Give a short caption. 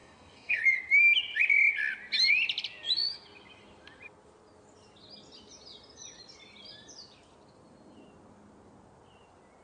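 Birds chirping and calling.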